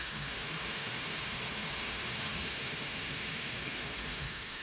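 Cold water running steadily from a kitchen tap into a plastic spray bottle as it fills.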